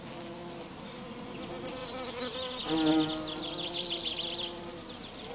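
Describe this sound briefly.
Bees buzzing in flight, a steady hum that wavers up and down in pitch.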